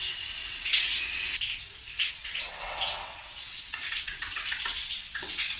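A long drag on a vape mod: a soft, steady hiss with scattered faint crackles, over running water.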